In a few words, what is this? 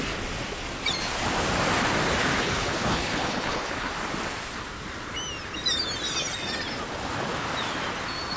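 waves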